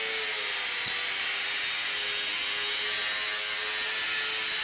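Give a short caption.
Small electric motor and propeller running steadily close to the microphone: a constant buzzing whine whose pitch wavers slightly as the throttle changes.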